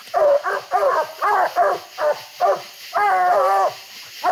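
Treeing Walker coonhounds barking treed at the base of a tree: quick, pitched chop barks about two a second, with one longer drawn-out bawl about three seconds in. This is the treed bark that says a raccoon is up the tree.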